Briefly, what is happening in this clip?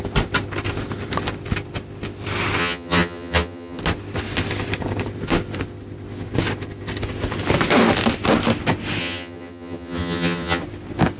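Irregular scratching and rustling with scattered small clicks, in clusters, as kittens move about and play.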